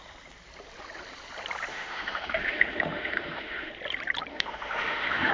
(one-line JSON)
{"title": "Port Racine France - Port Racine", "date": "2017-01-09 16:38:00", "description": "Under water at Port Racine with Aquarian H2a Hydrophone, Zoom H6", "latitude": "49.71", "longitude": "-1.90", "altitude": "3", "timezone": "Europe/Berlin"}